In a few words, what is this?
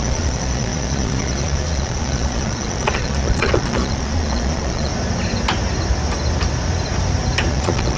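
lawnmower drive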